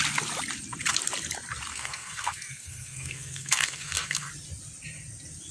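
Water sloshing and trickling in a shallow muddy puddle, with sharp irregular clicks and snaps about once a second.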